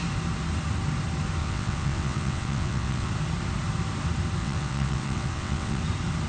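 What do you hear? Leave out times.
Steady low rumble of commercial-kitchen machinery and ventilation.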